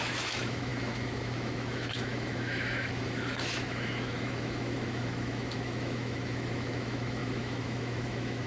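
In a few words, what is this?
room hum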